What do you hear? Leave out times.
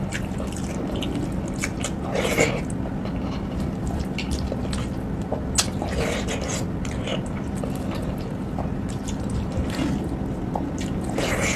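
Close-up eating sounds: fingers squishing and mixing rice with dal on a steel plate, with wet mouth clicks and chewing coming as short, scattered sounds.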